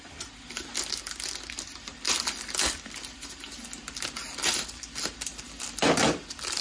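Plastic bag around a whole raw chicken crinkling and tearing as hands cut it open with a knife and pull it off, with several sharp louder crackles and rips, the loudest about five and a half seconds in.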